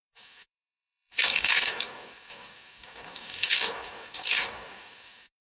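Small clear plastic packet crinkling and tearing as it is pulled open by hand, in three main crackly bursts: about one and a half seconds in, near four seconds and about a second later, with light crackles between.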